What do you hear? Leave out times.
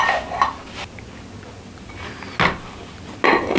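A stovetop moka pot, its funnel basket and cups clinking and knocking on a wooden table as the pot is filled with ground coffee and put together, with a coffee bag rustling in between.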